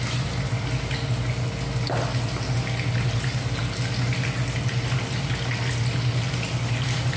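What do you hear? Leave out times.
Breaded chicken pieces deep-frying in hot oil in a pan: a steady sizzle with scattered small crackles, over a constant low hum.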